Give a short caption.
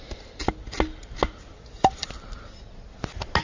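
Hatchet chopping wood.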